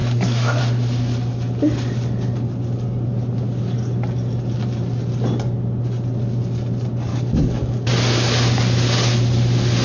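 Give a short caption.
Crinkling of plastic wrapping and rustling of fabric as a compressed foam bean bag chair and its cover are unpacked, with a zipper being worked along the cover. A single sharp knock.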